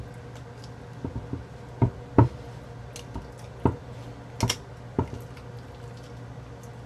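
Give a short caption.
Knife cutting down the belly of a channel catfish on a wooden board: scattered, irregular small clicks and taps as the blade works through skin and cartilage, over a steady low hum.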